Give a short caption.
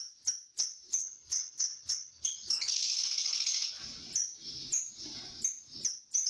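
Lovebird calling.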